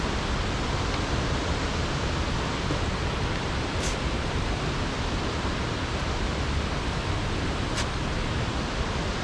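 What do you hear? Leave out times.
Steady rushing of water from the Akiu Ōtaki waterfall, an even, loud wash of noise, with a few faint clicks.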